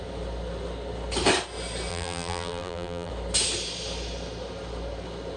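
M7 railcar toilet flushing: a short, sharp whoosh about one and a half seconds in and a hissing burst of rinse water about three and a half seconds in that fades away, over the steady low rumble of the railcar.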